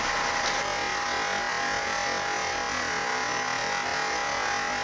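Steady hiss with a thin, constant high-pitched whine underneath and no other events: the background noise of a low-quality recording.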